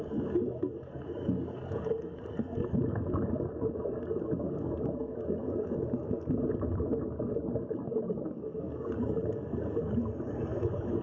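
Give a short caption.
Underwater sound heard through an action camera's waterproof housing: a steady, muffled rumble.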